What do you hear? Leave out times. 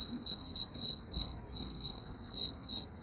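Crickets chirping.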